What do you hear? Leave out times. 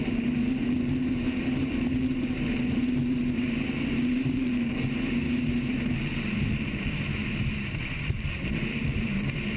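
Engines of a Motion Powerboats 43GT Shelby SuperCat catamaran running at low speed.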